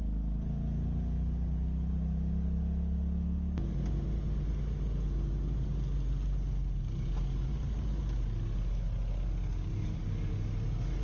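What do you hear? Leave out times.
Side-by-side UTV engine running at low trail speed.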